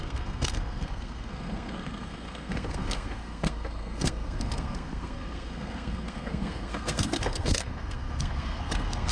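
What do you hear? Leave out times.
Vehicle driving over a rough, broken mountain road: a steady low rumble with scattered knocks and rattles from the jolting.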